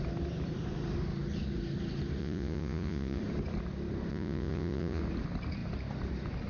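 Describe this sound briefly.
Go-kart engine running hard, its pitch rising and falling as the throttle opens and closes.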